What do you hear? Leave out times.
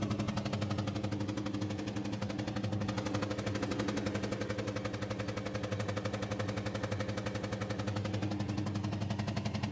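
Car engine held on its rev limiter by a brick on the gas pedal, running in a rapid, steady stutter as the limiter cuts in and out, with its coolant drained.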